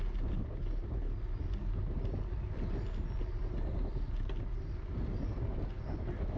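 Wind buffeting a GoPro HERO9 Black's microphone while riding a bicycle over asphalt, a heavy uneven low rumble, with a few faint clicks and rattles.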